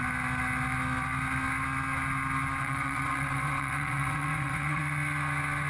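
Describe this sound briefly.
Sport motorcycle engine running hard at high revs, heard from on board the bike at speed.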